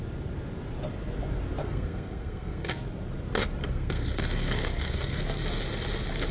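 Wintech MIG 250 welder's arc laying a tack weld on painted steel: two short crackling strikes about two and a half seconds in, then a steady crackling hiss for about two and a half seconds that cuts off abruptly near the end.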